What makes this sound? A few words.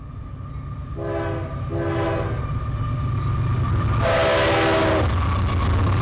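freight train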